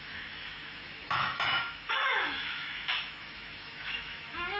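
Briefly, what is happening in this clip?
A metal utensil stirring and clanking against a frying pan over a steady sizzle.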